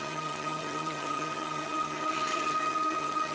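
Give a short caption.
Stepper motors of a small desktop CNC router jogging its axis forward, a steady whine of fixed pitches.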